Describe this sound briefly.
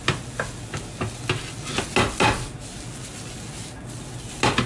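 Fried rice sizzling in a nonstick frying pan on an induction hob, stirred with a wooden spatula that knocks and scrapes against the pan.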